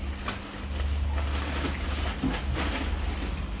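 Plastic fish-transport bag crinkling and water sloshing as the bag is handled at the surface of an aquarium to release a fish, with a few sharp crackles, over a steady low hum.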